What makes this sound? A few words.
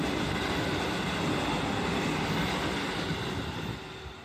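train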